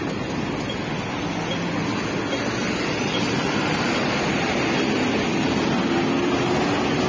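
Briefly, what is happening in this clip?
Road traffic on a busy city street: a steady rush of passing vehicles.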